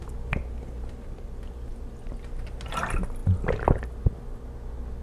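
Close-up gulping of water from a plastic water bottle: a few swallows bunched together a little past halfway.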